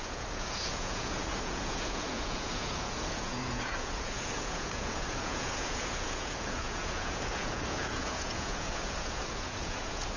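Ocean surf surging and washing over a rock ledge, a steady wash of breaking white water, with wind noise on the microphone.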